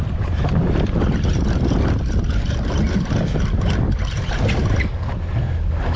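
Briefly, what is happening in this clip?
Twin Mercury Verado 300 V8 outboards idling with a steady low hum, under wind buffeting the microphone.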